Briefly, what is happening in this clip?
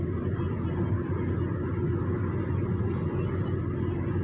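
Steady low road noise and engine drone inside a car's cabin while driving along a highway, with no change through the stretch.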